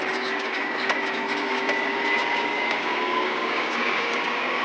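Cab interior of a Komatsu 400 articulated dump truck under way: steady engine and drivetrain noise with a whine that slowly rises in pitch, over constant light rattling.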